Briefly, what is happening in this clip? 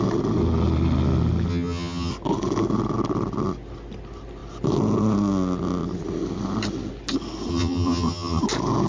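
Dog growling in several long, low rumbles while being hugged and kissed: a grumpy, moody morning growl.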